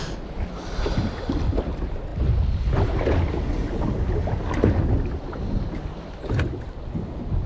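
Wind buffeting the microphone over water lapping against a boat's hull, with a brief hiss near the start and a few sharp knocks later on.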